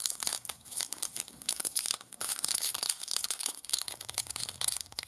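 Foil wrapper of a 1996 Fleer Ultra X-Men Wolverine trading-card pack being torn open and crinkled by hand, a dense run of quick, sharp crackles.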